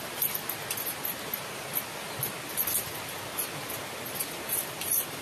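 Scattered light clicks and clinks of eating by hand: bangles clinking on the wrist, a steel bowl set against a banana leaf as curry is tipped out, and rice being mixed with the fingers.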